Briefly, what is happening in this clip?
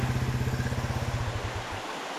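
Dirt bike engine idling with an even pulse.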